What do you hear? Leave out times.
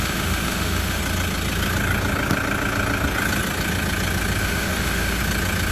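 Toyota Land Cruiser 120 Prado's rear disc brakes squealing, a thin steady high tone over the engine idling as the vehicle creeps along.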